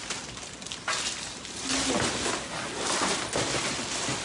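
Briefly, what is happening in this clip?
Plastic wrapping crinkling and rustling as bagged handbags are rummaged through in a cardboard box, with scattered light knocks.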